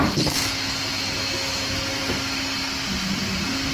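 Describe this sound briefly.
Handling of a small circuit board against a display's metal back plate: a light click.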